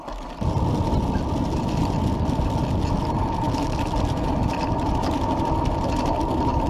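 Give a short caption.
Mountain bike riding on a dirt singletrack, with rattles and clicks from the bike and trail.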